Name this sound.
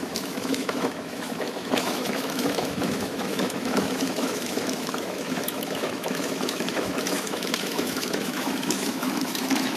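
toy car wheels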